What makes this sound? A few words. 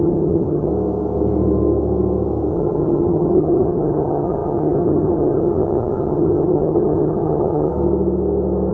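gong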